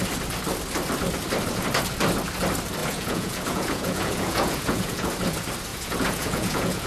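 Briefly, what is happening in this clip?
Steady rain falling: an even hiss with scattered, irregular drop clicks.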